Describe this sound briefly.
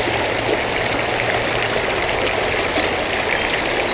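Small stream flowing steadily over rocks, a continuous babble of running water.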